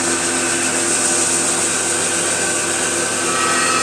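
Crankshaft grinding machine running, its wheel regrinding an engine crankshaft: a steady motor hum under a high hiss, with a higher ringing note coming in near the end.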